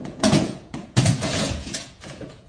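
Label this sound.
bangs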